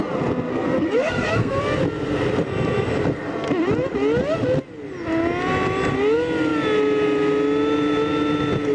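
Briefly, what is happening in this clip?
Smart Roadster Coupé's three-cylinder engine heard from inside the cabin, sped up eightfold, so its note jumps up and down in quick pitch sweeps through acceleration and gear changes.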